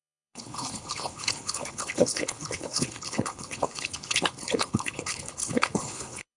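Norfolk Terrier lapping water from a puddle: a faint, quick, irregular run of small wet laps and slurps that starts shortly in and stops abruptly near the end.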